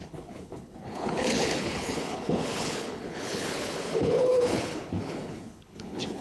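Cardboard rustling and scraping with a few small knocks as a bicycle is worked out of its large shipping box, with a louder scrape a little past halfway.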